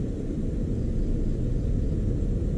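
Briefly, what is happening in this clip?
Steady low rumble.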